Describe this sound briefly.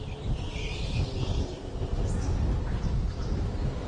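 Go-kart running at speed, heard from onboard: a steady low rumble with wind on the microphone, and tyres squealing in short bursts several times through the corners.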